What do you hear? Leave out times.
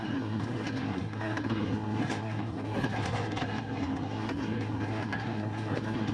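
Allis-Chalmers small square baler running while baling hay, pulled and driven by a tractor: a steady engine drone with frequent mechanical knocks from the baler's working parts.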